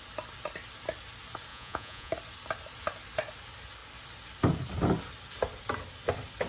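Shrimp, carrots and freshly added rice sizzling in a wok as a wooden spatula stirs them, with a steady hiss and many short clicks and knocks of the spatula against the pan. A louder stretch of stirring comes about four and a half seconds in.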